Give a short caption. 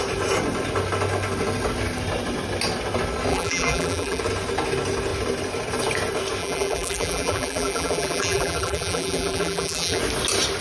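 Metal spatula scraping and tapping against a steel wok as kala jamun balls are turned while frying gently in a little ghee, with a faint sizzle. Sharp clinks come scattered and irregular.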